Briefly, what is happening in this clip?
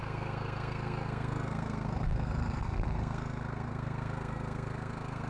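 Honda GX single-cylinder petrol engine driving a generator, running at steady speed.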